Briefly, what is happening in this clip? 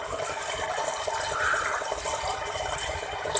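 Aquarium filter running faintly, with a steady low trickle of water.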